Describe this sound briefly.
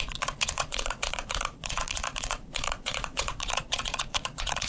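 Continuous fast typing on an NK65 mechanical keyboard fitted with 67g Zealios tactile switches, lubed and filmed, under INF BoW Katakana keycaps: a dense run of key clacks with a few brief pauses.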